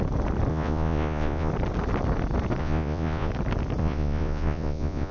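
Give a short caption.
Steady, loud wind buffeting on the microphone of a motorcycle riding at road speed, with the ride's vehicle noise blended underneath.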